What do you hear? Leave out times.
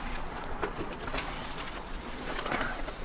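Rustling and clattering of items being handled and pulled from a dumpster, with irregular small knocks over a steady low hum.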